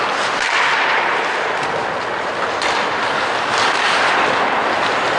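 Ice hockey play in an arena: skates scraping on the ice over a steady hiss of rink noise, with one sharp crack about half a second in and fainter knocks later.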